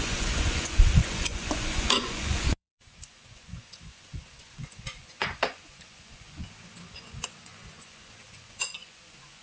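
Metal spoon clinking lightly against a ceramic bowl while eating porridge: scattered thin clicks. They follow a loud steady hiss that cuts off about two and a half seconds in.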